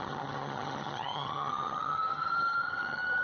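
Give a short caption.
Steady road traffic from cars and trucks.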